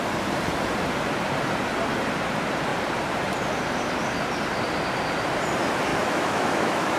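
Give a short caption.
Steady rushing of a swollen river in flood.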